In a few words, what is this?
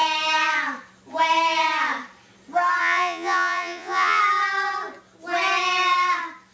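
child singing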